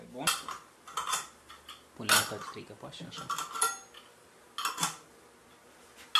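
Glass honey jars and gold metal screw lids clinking as filled jars are set down and capped, about six sharp clinks.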